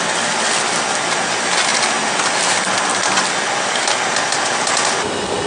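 Light clicks and knocks from a wooden sand-casting flask and its plastic strap being handled and tipped up, over a steady hiss; the sharpest click comes about three seconds in, with a few more in a quick cluster near the end.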